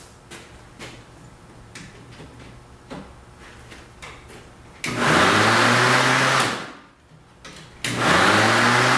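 Craftsman Model 37051 electric mower's motor and blade switched on twice, each run lasting about a second and a half. The motor comes up to speed with a rising whine, runs loud, then winds down when released: it is running again on its newly replaced shunted brush. A few light knocks come before the first run.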